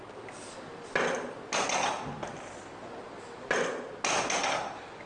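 Barbell loaded with bumper plates clanking during two seal-row reps: each rep a sharp metal knock followed about half a second later by a short rattle of clanks, about 1 s and 3.3 s in.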